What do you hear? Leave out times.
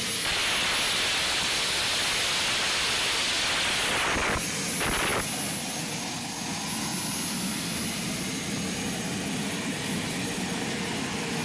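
Y2K turbine superbike's Rolls-Royce helicopter gas-turbine engine running, with a jet-like rush and a steady high whine.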